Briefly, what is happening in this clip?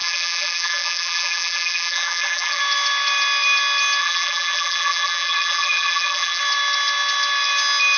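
Super Prolight 1000 CNC mill cutting aluminium plate, played back sped up twenty times so that the spindle and cutting sound becomes a steady high-pitched whine. The pitch steps to a new tone a few times as the cut changes.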